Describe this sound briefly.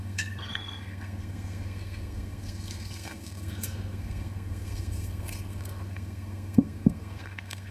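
Melted butter poured from an enamel pot into an enamel bowl of flour and worked in by hand.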